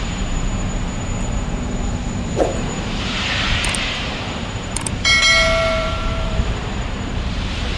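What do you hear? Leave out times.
Dockyard ambience: a steady low rumble of machinery under a faint high whine.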